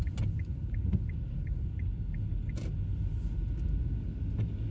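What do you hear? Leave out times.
Car cabin rumble and tyre noise on a wet road.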